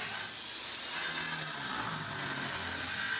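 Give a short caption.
Angle grinder with a 7-inch Makita disc cutting chases into a brick wall to mark out electrical boxes: a loud, high-pitched grinding noise in about six passes, each broken off briefly as the disc comes out of the brick and the motor runs free.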